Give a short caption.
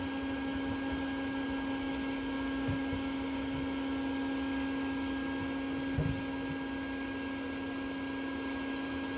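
Bee vacuum running steadily, its motor giving a constant hum as it sucks a honeybee swarm out of an electrical meter box.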